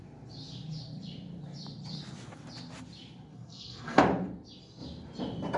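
A padlocked metal door being handled: two loud clanks about a second and a half apart. Small birds chirp repeatedly in the background.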